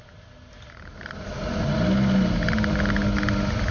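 2018 Jeep Renegade Trailhawk's engine pulling harder as the SUV accelerates along a rough dirt trail. It grows louder and rises in pitch about a second in, then holds steady, with rumble and repeated knocks from the bumpy ground.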